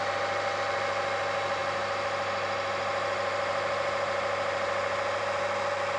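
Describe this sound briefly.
Motor-driven ring-on-block friction tester running steadily, an even hum with a constant whine, its ring turning in oil treated with a tungsten disulfide nano-additive. The ring keeps rotating under low friction as the load is raised, a sign that the oil film is holding without seizure.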